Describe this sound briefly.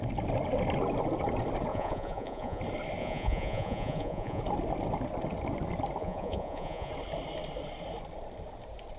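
Scuba regulator breathing heard underwater: short hissing inhalations alternate with longer, rumbling bursts of exhaled bubbles, over a steady muffled water wash.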